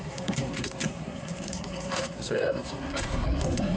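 Clicks and handling noises inside a Jeep's cabin. Near the end the Jeep's engine comes up to a steady low rumble, which the owner says sounds bad, with a whistle.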